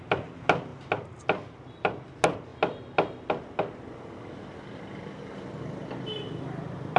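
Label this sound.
cleaver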